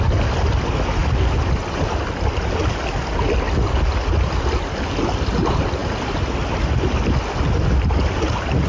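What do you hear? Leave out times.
Small lake waves lapping and gurgling against a pebbly shoreline, close to the water, in irregular soft splashes.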